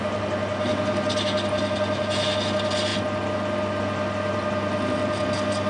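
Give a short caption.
Metal lathe running with its three-jaw chuck spinning, a steady whine over a low hum.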